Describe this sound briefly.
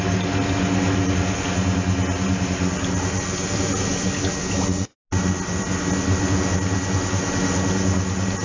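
Flowing-water ultrasonic cleaning tank running: a steady low mechanical hum under the hiss and splash of water pouring into and circulating through the stainless tank.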